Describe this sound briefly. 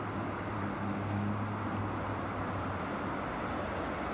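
Freight train of silo wagons rolling past on the rails: a steady rumble and rattle of wheels with clickety-clack over the rail joints.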